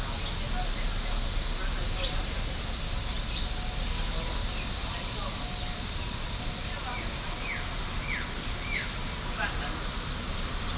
金雞湖伯公, Pingzhen Dist., Taoyuan City - small village park
In the park, birds sound, traffic sound, Athletic field, Small temple, Old man and his little grandson
Pingzhen District, Taoyuan City, Taiwan, 14 August 2017, 18:24